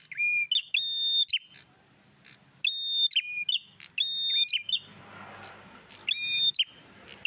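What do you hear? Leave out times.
Caged prenjak kristal songbird singing loud and nonstop, 'gacor'.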